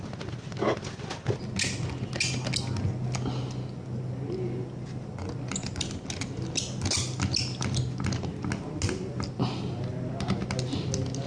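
Scattered small clicks and ticks of a precision screwdriver on the metal hinge-bracket screws of a Dell Inspiron 5391 laptop, with a few sharper clicks from the tool and small parts being handled.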